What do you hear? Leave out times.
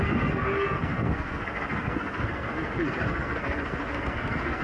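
LMS Royal Scot class steam locomotive 46115 Scots Guardsman working hard up a steep bank into a strong headwind.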